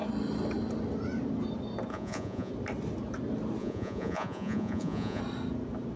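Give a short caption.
A handful of sharp plastic clicks and knocks, about five spread through, as a MIG welder's wire spool is handled and seated on its spindle hub, over a steady low hum.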